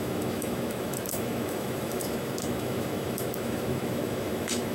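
Small plastic building bricks clicking as they are pressed and snapped together, a handful of faint sharp clicks, the loudest near the end, over a steady low hum.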